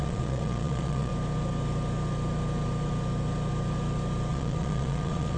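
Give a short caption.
Generac 22kW standby generator's air-cooled G-Force V-twin engine running steadily at its governed speed, a deep even hum with a steady high whine over it.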